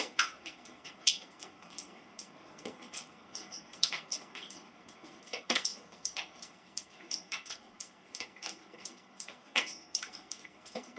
Wittekindstraße, Hameln, Germany DROPS OF MELTING SNOW & CITY SOUNDS (3D Ambisonics Audio) - DROPS OF MELTING SNOW & CITY SOUNDS (3D Ambisonics Audio)
DROPS OF MELTING SNOW & CITY SOUNDS (3D Ambisonics Audio).
Inside the recording is the ambulance car, when it was driving in the neighborhood and the car passing by in close distance from the mic stand. Drops of Melting Snow felt from the roof on the street just 2m away from the mic.
ZOOM H3-VR Ambisonics Microphone